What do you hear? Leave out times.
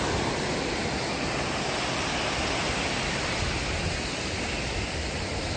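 Small waves breaking and washing up on a sandy beach, with wind buffeting the microphone.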